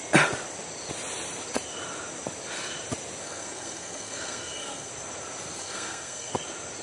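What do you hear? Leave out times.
Insects chirring steadily in a high pitch, with short repeated chirps, over footsteps crunching on dry leaves and wooden steps of a forest trail. Scattered snaps and knocks.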